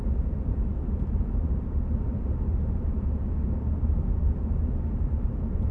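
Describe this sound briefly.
Steady low rumble of a Mitsubishi Lancer Evolution X (CZ4A) cruising at expressway speed, tyre and engine noise heard from inside the cabin.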